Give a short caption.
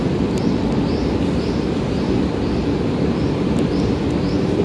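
Steady low rumble of railway station noise.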